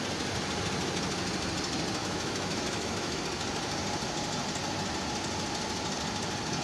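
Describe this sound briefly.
Q326 tumble-belt shot blasting machine running: a steady, dense mechanical noise with a faint even tone in it.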